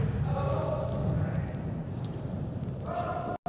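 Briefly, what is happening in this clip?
Indoor five-a-side football in a large echoing hall.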